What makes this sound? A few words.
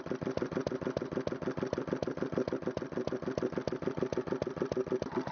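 stationary engine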